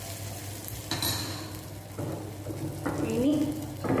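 A hot tempering of mustard seeds, dried red chillies and curry leaves in coconut oil sizzles in a small steel tempering pan as ladlefuls of curry go in. The hiss starts suddenly about a second in and dies away, and the metal ladle and pan clink and knock several times.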